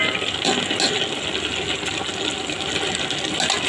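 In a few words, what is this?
stirring spatula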